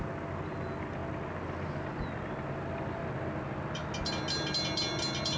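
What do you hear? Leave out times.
Southern Pacific diesel freight locomotives approaching with a steady engine drone.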